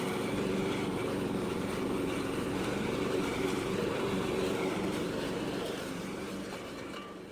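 Walk-behind petrol lawn mower engine running steadily while cutting grass. The sound fades out gradually near the end.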